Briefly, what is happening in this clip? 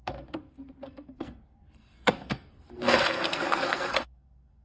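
Close-up kitchen prep sounds: separate sharp knocks and clicks of vegetables and utensils on a wooden board and against a blender jug.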